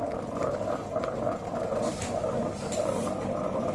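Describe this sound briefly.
Semi-automatic wet grinder running, its motor and drive turning the grinding stones through thick batter in a stainless steel drum with a steady hum.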